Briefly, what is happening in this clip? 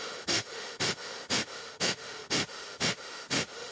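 A man's forceful rhythmic breathing for 'puffing the lungs'.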